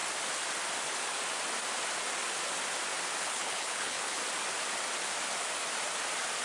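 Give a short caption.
Muddy floodwater from a sudden heavy downpour rushing and churning in a torrent, foaming around tree trunks. A steady rush of water with no change in strength.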